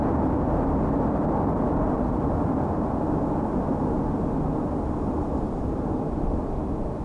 Berlin: Vermessungspunkt Friedelstraße / Maybachufer - Klangvermessung Kreuzkölln ::: 31.01.2012 ::: 02:15
Berlin, Germany, 31 January 2012, 02:15